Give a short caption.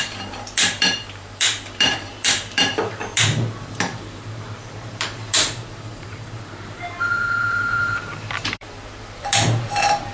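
Gas stove igniter clicking over and over as the burner is lit: a dozen or so sharp, ringing clicks at uneven intervals.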